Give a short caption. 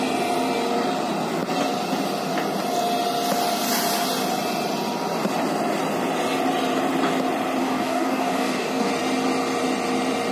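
A JCB tracked excavator's diesel engine and hydraulics running steadily as its upper body swings round.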